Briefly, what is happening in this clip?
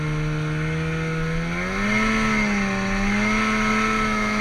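Snowmobile engine running under throttle while riding.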